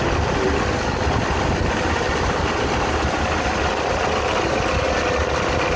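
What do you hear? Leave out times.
Industrial sewing machine running steadily for free-motion embroidery, its needle stroking in a fast, even clatter over a steady motor hum.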